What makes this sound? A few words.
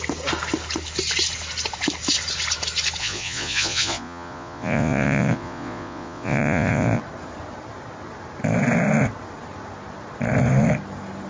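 dog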